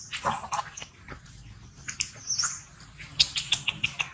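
Sharp mouth clicks and smacks from long-tailed macaques, one of them chewing a piece of fruit, ending in a quick run of clicks; two short high chirps come in, one at the start and one about halfway.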